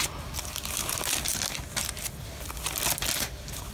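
Old paper envelopes rustling and crinkling as they are handled and shuffled through, with irregular crackles, a dense run about a second in and a sharper one near the end.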